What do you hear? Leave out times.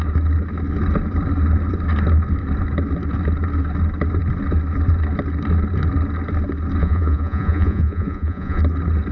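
Mountain bike ridden over rough grass and heard from a bike-mounted action camera: a steady, heavy wind rumble on the microphone, with tyre noise and frequent small rattling knocks from bumps.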